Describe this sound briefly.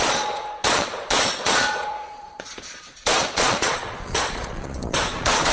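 Semi-automatic pistol fired in rapid strings of shots during a USPSA competition stage, each shot a loud sharp crack with a short ringing tail.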